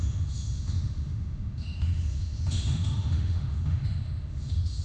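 Basketball game play on a hard court: the ball bouncing and sneakers giving short, high-pitched squeaks on the floor, with players' voices calling. A steady low rumble of the hall runs underneath.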